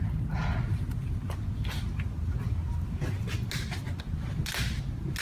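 Plastic pails and containers being handled on a workbench: scattered light clicks and knocks, with three louder sharp knocks in the second half, over a low steady hum.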